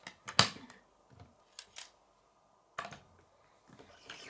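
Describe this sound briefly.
K'nex plastic rods and connectors clicking as they are snapped together and set down on a wooden tabletop: a string of sharp, irregular clicks.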